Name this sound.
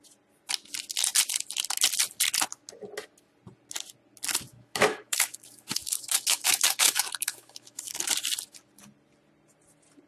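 card pack wrapper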